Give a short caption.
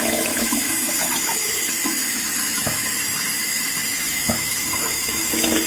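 Bathroom tap running steadily into a sink, with several short, sharp sounds of a man spitting into the basin.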